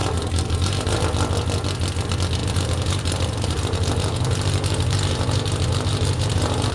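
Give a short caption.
Golden Submarine replica race car's engine idling steadily, with quick throttle blips.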